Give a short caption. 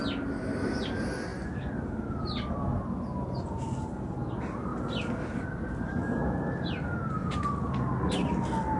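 A faint wailing siren, its pitch rising quickly.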